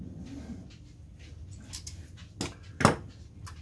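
Metal pliers being handled and set down on a hard tabletop: a few light clicks, the two loudest about two and a half and three seconds in, over faint room hum.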